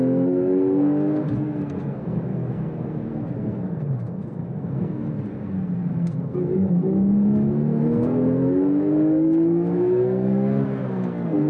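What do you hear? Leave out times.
Porsche 911 (997) GT3 RS 4.0's naturally aspirated 4.0-litre flat-six, heard from inside the cabin.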